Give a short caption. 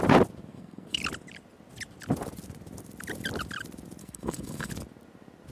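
Riding a bicycle along a dirt track, heard from a chest-mounted camera.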